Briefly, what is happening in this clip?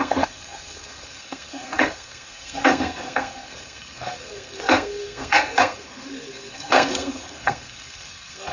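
Wooden spatula stirring puffed rice coated in sticky jaggery syrup in a nonstick pan.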